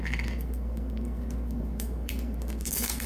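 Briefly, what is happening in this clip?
Clear plastic wrap crinkling and tearing as a wheel of brie cheese is unwrapped from its round box, with scattered light clicks and taps.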